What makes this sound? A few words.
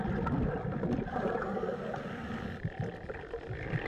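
underwater water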